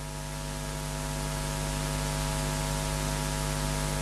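Steady electrical mains hum with hiss from the sound system, slowly growing louder over the first couple of seconds and then holding steady.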